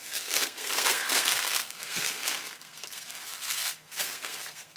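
Packaging rustling and crinkling in irregular bursts as a shoe is unwrapped by hand.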